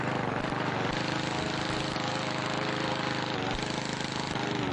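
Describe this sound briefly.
A small engine running steadily, with a heavy hiss over it.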